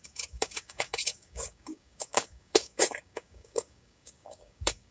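Scissors trimming the edge of a paper-covered book: a string of faint, short snips at an uneven pace, over a dozen in all.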